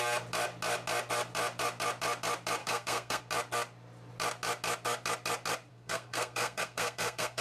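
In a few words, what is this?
spray gun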